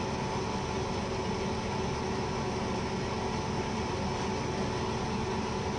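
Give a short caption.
Diesel injector test bench running steadily while Delphi common-rail injectors spray fuel into the bench's graduated measuring cylinders.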